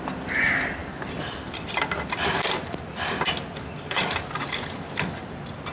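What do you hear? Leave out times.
Metal brake parts of a Bajaj three-wheeler's rear drum brake being handled and fitted: irregular clicks and clinks of the shoes, lever and springs against the backing plate, with a few sharper clacks.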